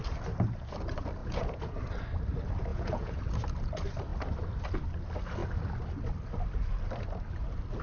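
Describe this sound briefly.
Wind buffeting the microphone and choppy water lapping against a small boat's hull, with many scattered knocks and taps from a fish and tackle being handled on the deck.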